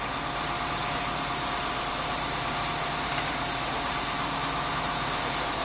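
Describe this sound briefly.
Engine running at a constant speed: an even drone with a steady whine over it that never changes.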